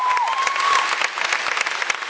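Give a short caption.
Audience applauding.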